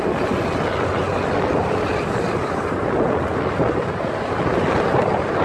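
Steady engine, tyre and wind noise of a vehicle driving at speed, heard from inside the cab.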